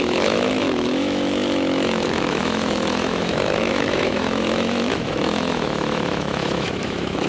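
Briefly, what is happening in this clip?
Dirt bike engine running hard up a sand dune, its pitch rising and falling with the throttle, over a steady rush of wind on the helmet camera.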